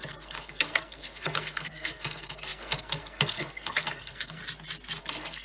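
Toothbrush scrubbing a Bosch dishwasher's cylindrical mesh filter in soapy water: a quick, irregular run of scratchy brushing strokes.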